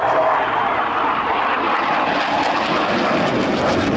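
Military jet flying low past, its engines' noise swelling in at the start and staying loud.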